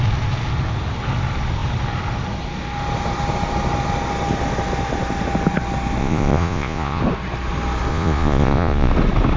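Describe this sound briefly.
Honda CD125T's 125 cc air-cooled twin-cylinder engine running under way, mixed with heavy wind rush on the camera microphone.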